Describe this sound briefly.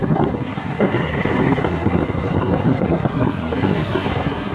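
Wind buffeting the microphone of a moving motorcycle, in uneven gusts, with the bike's engine running underneath.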